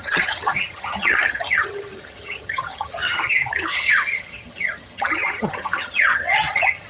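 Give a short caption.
Water splashing and sloshing in irregular strokes as a person swims through a river.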